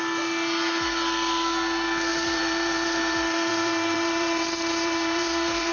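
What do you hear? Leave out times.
Electric motor of a cleaning tool running with a steady, even whine and a rush of air, clearing leaves and debris out of an engine bay.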